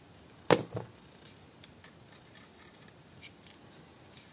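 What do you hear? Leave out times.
Hands handling an opened airsoft pistol and small hand tools on a workbench mat: light scattered clicks and rubbing.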